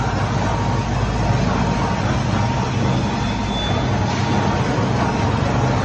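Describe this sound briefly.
Double-shaft shredder running under load, its two cutter shafts tearing through leather waste and old clothes.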